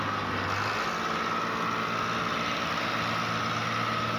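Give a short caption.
Fiat 480 tractor's three-cylinder diesel engine running under load while hauling a heavily loaded sugarcane trolley. It runs steadily and loudly, with the engine note shifting to a different speed a few times.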